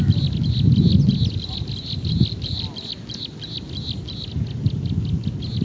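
Steady run of short, high chirps, several a second without a break, over a low rumbling background noise that is strongest in the first second or so. A few fainter gliding bird calls come near the start.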